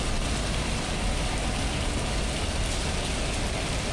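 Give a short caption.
Steady rain falling on a wet street, an even hiss with a low rumble underneath.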